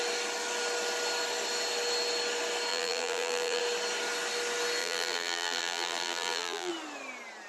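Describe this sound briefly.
Vacuum cleaner running with a steady whine over a rush of air, its nozzle sucking dust out of a clogged refrigerator heat exchanger.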